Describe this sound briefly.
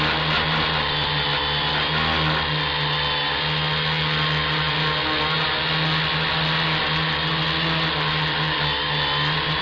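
Tricopter's three electric motors and propellers running in flight, a steady whine heard through the on-board camera's microphone.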